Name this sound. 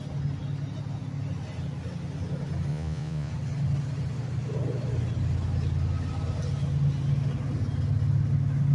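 backup alarm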